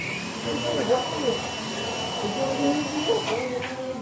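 A small electric motor whining at a steady high pitch: it spins up just after the start, runs evenly, and winds down and stops about three and a half seconds in. Voices murmur underneath.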